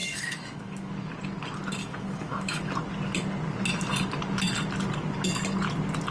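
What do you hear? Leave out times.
Metal forks clinking and scraping on ceramic dinner plates as two people eat, in scattered irregular clicks.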